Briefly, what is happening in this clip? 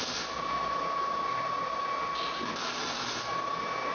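MIG welding, tacking steel caster plates onto a square-tube frame.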